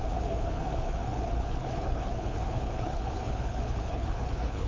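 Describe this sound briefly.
East Rail Line electric train moving alongside the platform.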